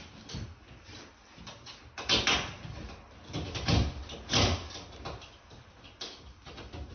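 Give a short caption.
Irregular knocks, clunks and scrapes from hands fitting a metal washbasin mounting plate and its PER pipe fittings into an opening in plasterboard.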